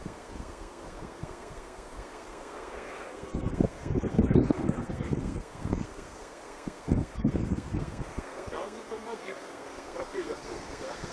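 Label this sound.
RC plane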